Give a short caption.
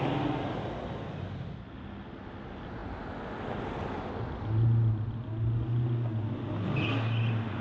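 Dodge Charger SRT Hellcat's supercharged V8 accelerating hard through a Vicrez aftermarket exhaust, its revs climbing in several rising pulls, with other cars passing in between.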